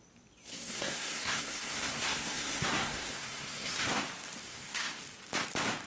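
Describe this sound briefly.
Ground fountain fireworks spraying sparks, a continuous hissing crackle dotted with sharp pops.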